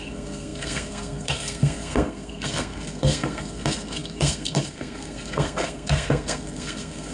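Metal utensil knocking and scraping against a stainless steel mixing bowl as moist cornbread dressing is mashed and stirred with stock. The sharp irregular clicks come about twice a second, starting about one and a half seconds in.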